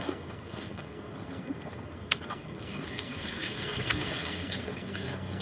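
Fingers mixing and pressing rice into wet pork blood stew on a wooden plate: soft wet squishing and sticky clicks, with one sharp click a little before halfway and a denser patch of squelching for a couple of seconds after it.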